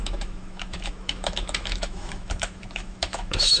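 Typing on a computer keyboard: an irregular run of light key clicks, several a second.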